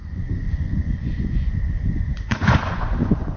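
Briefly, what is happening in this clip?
Single-shot aerial firework going off.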